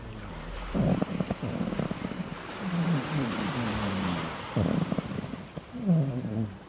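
Chihuahua puppy grumbling and moaning in its sleep, in three bouts of low sounds that fall in pitch, over a steady wash of ocean surf.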